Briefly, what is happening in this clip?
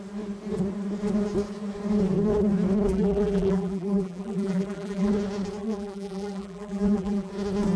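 Bees buzzing together in a steady hum that swells and dips in loudness, its pitch wavering slightly.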